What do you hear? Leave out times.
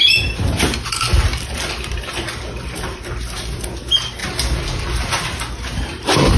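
Red factor canaries in a cage giving short, scattered chirps, with wings fluttering and light knocks as they hop and land.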